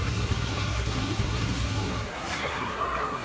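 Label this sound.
siren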